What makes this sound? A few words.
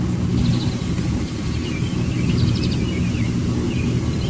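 sparrow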